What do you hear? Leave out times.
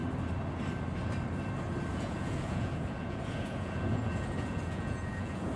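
A CSX double-stack container train's well cars rolling steadily past at close range, a loud continuous rumble of wheels on rail.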